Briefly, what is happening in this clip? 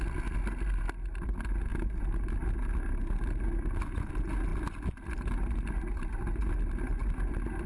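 Wind buffeting the microphone of a camera on a mountain bike riding downhill, mixed with the rolling rumble and rattle of tyres over a dirt trail and wooden plank boardwalk.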